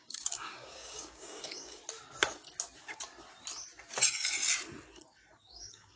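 Close-up eating sounds: a child chewing a spoonful of rice, with light clicks of a metal spoon on a plate and a short loud rustle about four seconds in.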